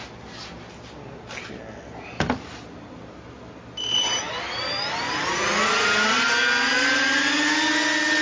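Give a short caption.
Twin electric ducted fans of an E-flite F-15 RC jet, six-blade fans on BL420 brushless motors, spooling up on a static thrust test.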